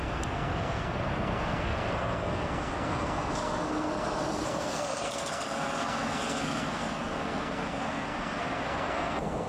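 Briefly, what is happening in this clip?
Boeing 777-200ER's two Rolls-Royce Trent 892 jet engines at takeoff thrust as it climbs out past overhead: a steady loud roar.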